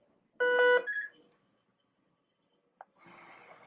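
Philips Respironics V60 ventilator powering up: a loud start-up beep lasting under half a second, followed at once by a shorter, higher tone. About three seconds in comes a click, then a steady hiss of the blower and air moving through the circuit.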